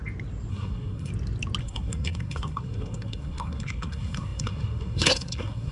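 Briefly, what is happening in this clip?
Water dripping and splashing: many small scattered drops over a steady low rumble.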